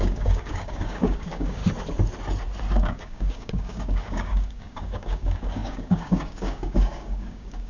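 Small dog chasing its tail in tight spins on carpet: quick panting and scuffling, with irregular low thumps from its paws and body. The activity dies down near the end.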